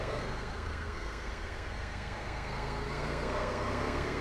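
KTM 1290 Super Adventure's V-twin engine pulling under acceleration, its pitch rising steadily through the second half.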